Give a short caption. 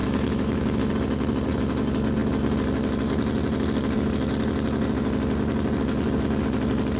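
A gas drag-race car's engine running loud and steady in the next lane.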